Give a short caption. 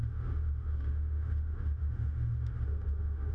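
1982 GMC 3500 crew cab 4x4 pickup driving at road speed, heard from a camera mounted on the truck.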